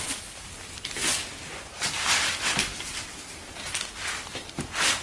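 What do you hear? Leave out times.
Rustling and light knocks from handling a camping cot's fabric and its metal end bar as the bar is fitted into place, in a few short, irregular bursts.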